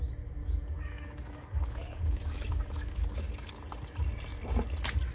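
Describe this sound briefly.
Water from a garden hose trickling and splashing into a plastic bucket, over a low rumble.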